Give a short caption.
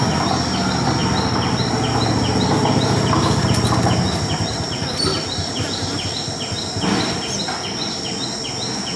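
Outdoor insect chorus: a steady high-pitched drone.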